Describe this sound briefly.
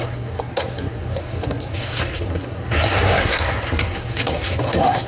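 Metal wrench clinking and ticking against the hose nut and angle stop valve in irregular sharp clicks and clanks while the nut is worked loose; the nuts are seized with rust. A steady low hum runs underneath.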